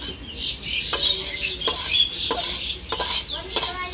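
A metal spoon scraping cooked shutki bhuna (dried-fish curry) out of a tilted metal wok into a steel bowl: repeated scrapes and clinks of metal on metal, roughly every two-thirds of a second. There is a short rising squeak near the end.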